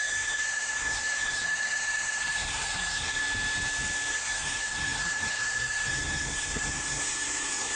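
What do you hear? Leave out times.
Handheld hair dryer running on its low setting: a steady high motor whine over the rush of air, with irregular low rumbles.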